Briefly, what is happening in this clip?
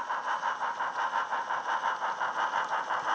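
Steam locomotive sound from a DCC sound decoder in a Hornby OO-gauge Crosti 9F model, played through its small onboard speaker: steady, rapid exhaust chuffs.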